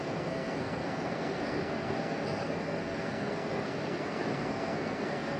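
Steady running noise inside a moving Bombardier Innovia APM 100 people-mover car cruising along its guideway, even and unbroken with no speech. The Innovia APM 100 runs on rubber tyres on a concrete guideway.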